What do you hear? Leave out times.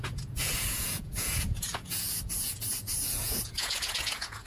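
Aerosol spray paint can hissing as paint is sprayed: one long continuous spray.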